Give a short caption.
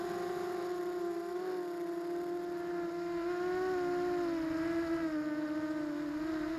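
ZMR250 quadcopter's brushless motors and propellers whining steadily, heard through the onboard 808 #16 keychain camera's microphone. The pitch wavers and dips and swoops a few times as the throttle changes.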